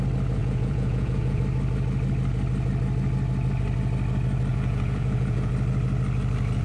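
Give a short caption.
The 1970 Chevelle SS 454's big-block V8 running on the road, heard from inside the open cabin with wind noise.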